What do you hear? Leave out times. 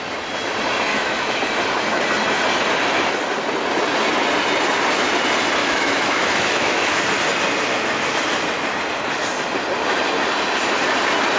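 Freight train of boxcars and covered hopper cars rolling past, the steel wheels making a continuous rumbling rattle on the rails that swells and eases in loudness as the cars go by.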